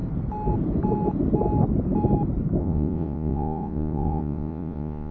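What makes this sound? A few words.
variometer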